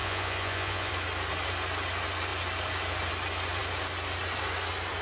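Handheld gas torch burning with a steady hiss over a low rumble, its flame heating the end of black poly irrigation tubing to soften it so a fitting can be slid on.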